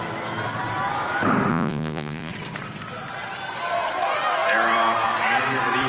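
Ice-arena crowd noise at the start of a short track speed skating race: a sharp start signal about one and a half seconds in, quick clicks after it, and then a voice over the crowd din.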